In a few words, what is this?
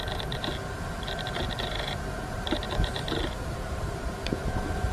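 insect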